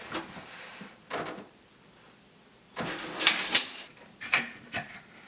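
Cedar boards being handled on a hard floor: a few light knocks, a louder scraping rustle of wood about halfway through, then a couple of sharp clicks.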